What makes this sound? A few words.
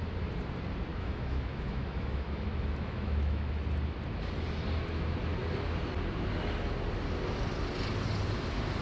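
traffic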